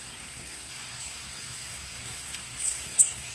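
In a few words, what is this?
rain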